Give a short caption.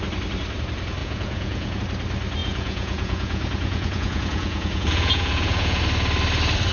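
Auto-rickshaw engine running with a steady low throb, heard from inside the cab while riding in traffic.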